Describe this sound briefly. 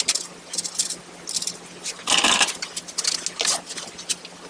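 Small clicks, clinks and rattles of hands handling wires, connectors and tools at an electric scooter's open battery tray. A few louder knocks stand out, and a faint steady low hum runs underneath.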